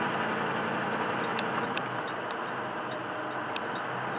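Steady road and engine noise inside a semi truck's cab at highway speed, with a low hum and light ticks recurring about twice a second.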